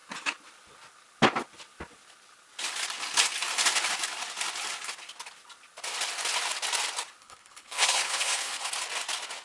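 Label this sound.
plastic bag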